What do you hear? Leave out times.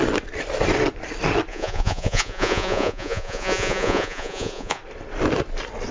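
Close-miked biting, crunching and chewing of a chunk of frozen passion fruit ice, with many crunches one after another.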